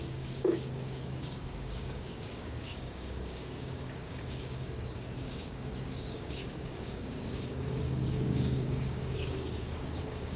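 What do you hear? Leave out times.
Steady high-pitched chirring of insects, with three pairs of short, sharp taps spread through it.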